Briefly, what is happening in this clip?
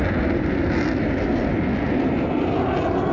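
Jet engine noise from a Black Eagles T-50B aerobatic jet flying overhead: a loud, steady rushing roar.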